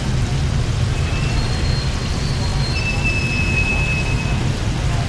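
Steady sizzle of deep-frying oil over a low rumble of street traffic, with faint thin high tones in the middle.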